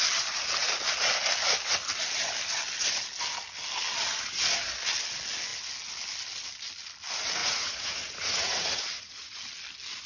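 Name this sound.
plastic bag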